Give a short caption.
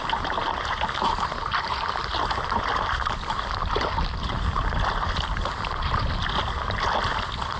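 Lake water lapping, gurgling and splashing against a moving kayak's hull as it is paddled across light chop, with short splashes scattered throughout.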